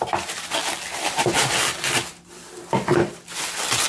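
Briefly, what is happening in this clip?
Tissue paper and plastic wrapping being pulled and torn open by hand, crinkling and rustling in uneven bursts.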